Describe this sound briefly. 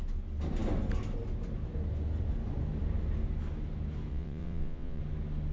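Aerial gondola cabin of a cable car running into its station, heard from inside: a steady low rumble and hum of the moving cabin and station machinery.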